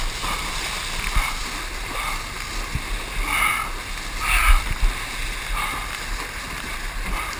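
Ocean water lapping and sloshing close to the microphone, with a small splash about every second, over a steady low rumble of wind on the microphone.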